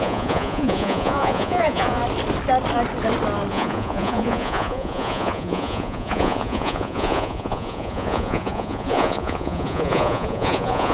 Chartres, France - Tourists behind the cathedral
Cathedral of Chartres - In the gravels bordering the cathedral gate, people walk quietly. A group of American tourists achieves a long selfie session, which requires appreciation and approval of every protagonist. We are simply there in the everyday sound of Chartres.
31 December, 12:45